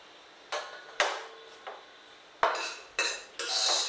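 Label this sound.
spoon and pot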